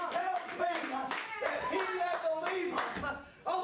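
Steady rhythmic hand-clapping, about three claps a second, with a man's raised voice over it; both drop out briefly near the end.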